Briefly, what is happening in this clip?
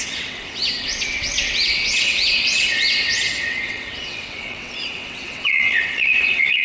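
A songbird singing.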